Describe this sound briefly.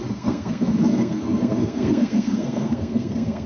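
A dog sled's runners scraping over packed snow as a husky team pulls it, a steady low rumble.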